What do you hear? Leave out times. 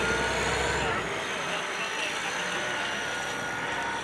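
A heavy earthmoving machine running, with high whines that rise and fall, over the chatter of a crowd.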